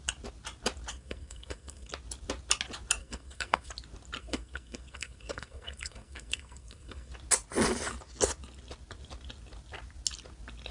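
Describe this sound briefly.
Close-miked chewing of a mouthful of noodle tteokbokki: steady wet chewing and mouth clicks.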